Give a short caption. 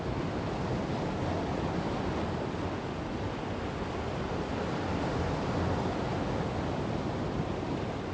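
Mediterranean surf.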